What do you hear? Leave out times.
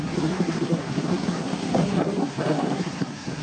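Combine harvester running as it harvests corn, moving away, heard under heavy wind buffeting on the microphone.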